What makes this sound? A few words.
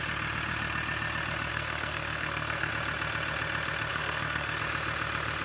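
diesel engine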